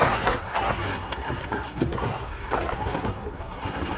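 Water sloshing against the side of a small fishing boat drifting at sea, with wind on the microphone and splashing at the surface beside the hull near the end.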